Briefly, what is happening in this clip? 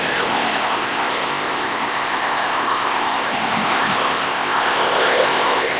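Road traffic on a wide city street.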